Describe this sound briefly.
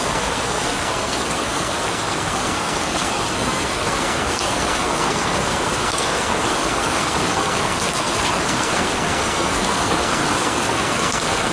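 Steady rain falling, with scattered sharp ticks of single drops striking.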